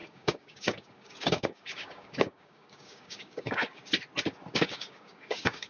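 Irregular knocks, clacks and rattles, about a dozen spread unevenly, from a folding massage table being handled and set up.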